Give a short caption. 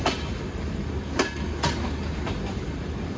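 Passenger train running along the track, heard from the coach itself.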